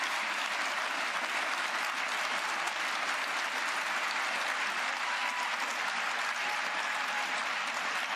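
Large crowd applauding steadily in a big chamber, a long, sustained ovation with no speech over it.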